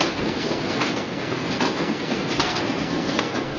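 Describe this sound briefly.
Passenger train running at speed, heard from the open door of a coach: a steady running rumble with repeated clickety-clack of the wheels over rail joints. Part of it is heard while crossing a steel truss bridge.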